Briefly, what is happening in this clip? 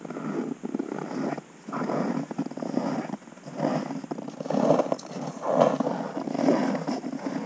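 Muffled talking, too unclear to make out.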